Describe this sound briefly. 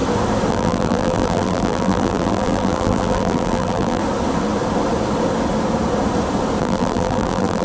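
Steady road and engine noise inside a car cruising at an even speed.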